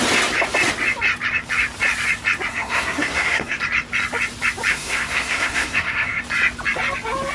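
Farm poultry calling in a steady run of short, rapid calls, with a few light clicks and rustles of dry hay being handled.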